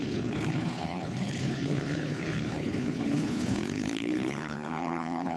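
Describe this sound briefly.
Motocross bike engines revving hard and dropping back as the riders accelerate, shift and take jumps, the pitch rising and falling over and over.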